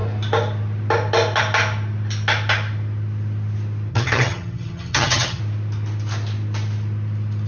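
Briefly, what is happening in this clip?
Metal tools and engine parts clinking and knocking against a Toyota 2TR-FE engine block on an engine stand, in scattered single knocks and short quick clusters, over a steady low hum.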